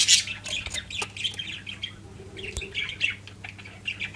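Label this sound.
budgerigar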